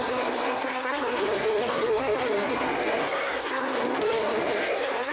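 NASCAR Nationwide stock cars' V8 engines running past at caution pace, a steady drone with several drawn-out passes in which the engine pitch falls as each car goes by.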